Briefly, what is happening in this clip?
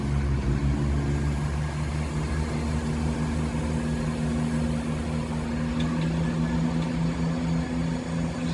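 Class 170 Turbostar diesel multiple unit idling at the platform.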